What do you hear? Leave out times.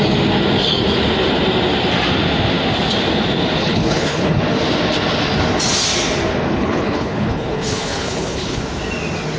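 New York City subway Q train running into the station alongside the platform, a steady rumble of wheels on rail and traction motors.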